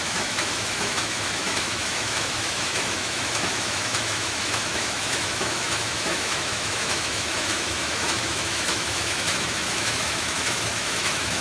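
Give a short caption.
Nanjing Zono ZD-F450 reel-fed square-bottom paper bag machine running at production: a loud, steady mechanical din with a low hum underneath, as the kraft paper web is drawn off the reel over the rollers.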